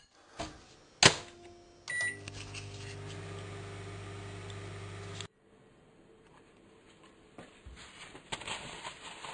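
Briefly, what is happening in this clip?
Kitchen handling sounds: a plastic salt shaker and a ceramic mug knocked, clinked and set down on a wooden worktop, with several sharp knocks.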